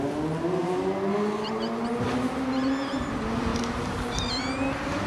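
A small kitten meowing: a few short, high-pitched calls, the last one near the end the clearest. A steady low engine hum runs underneath.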